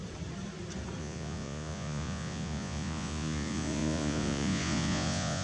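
Steady outdoor background noise: a low, even rumble with hiss, getting a little louder about two thirds of the way through.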